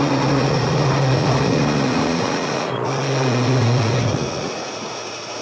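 A small motor running with a steady low hum, which drops away about two thirds of the way in.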